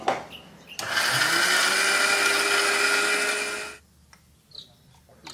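Electric mixer grinder with a stainless steel jar grinding dried red chillies and dry-roasted spices into powder. About half a second in, the motor spins up with a rising whine, then runs steadily for about three seconds and cuts off suddenly.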